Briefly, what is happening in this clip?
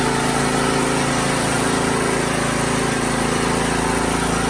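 Craftsman T110 riding mower's engine running steadily at full throttle.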